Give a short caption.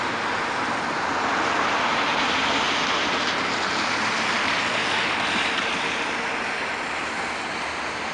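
Road traffic: cars driving past one after another, their tyres hissing on wet, slushy pavement, the sound swelling and fading as each goes by.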